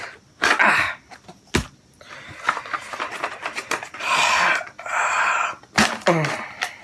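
A Pringles can being opened by hand: a few sharp clicks and knocks of the can and its plastic lid, then scratchy rustling as the foil seal on top is picked at and peeled.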